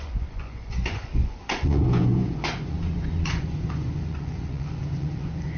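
Roller skate wheels rolling on pavement: a few sharp clicks, then about two seconds in a steady low rumble starts and keeps going.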